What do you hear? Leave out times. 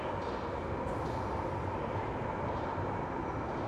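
London Underground tube train approaching and pulling into the platform.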